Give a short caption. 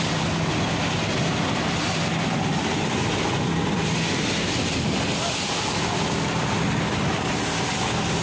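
A passenger launch's engine drones steadily over a loud, continuous rush of storm-churned river water along the hull, with wind buffeting the microphone.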